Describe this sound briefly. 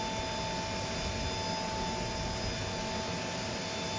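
Steady whine and rush of a running jet turbine, with two held tones.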